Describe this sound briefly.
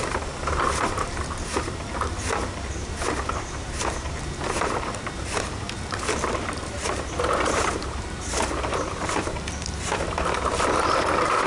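Homemade electric leaf-collecting machine at work.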